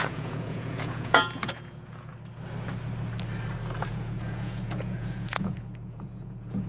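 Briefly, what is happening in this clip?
1997 Jeep Wrangler's 4.0-litre straight-six petrol engine idling at about 1000 rpm. It is heard close over the open engine bay, with a busy ticking in the running.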